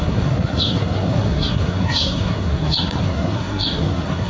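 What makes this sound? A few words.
chirps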